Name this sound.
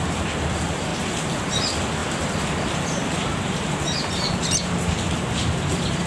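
sunbird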